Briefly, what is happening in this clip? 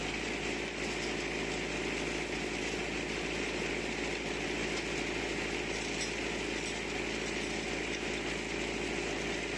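Portable sawmill driven by a tractor, running steadily as the saw cuts through a thick log: a constant engine drone with the saw's cutting noise over it.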